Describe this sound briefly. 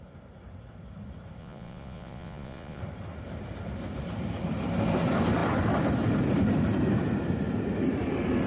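Steam train hauled by class 52 locomotive 52 8154-8 passing through a station at speed.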